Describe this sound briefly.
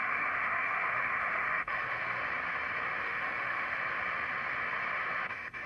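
Steady receiver static from a LimeSDR software-defined radio tuned to the shortwave bands, a band-limited hiss with no signal coming through.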